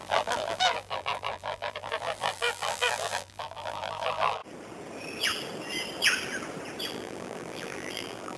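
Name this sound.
goose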